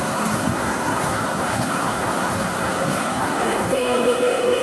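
Steady running noise of a mini tourist train on narrow rails, with a horn sounding one held, single-pitched note that starts with a short slide up about three and a half seconds in.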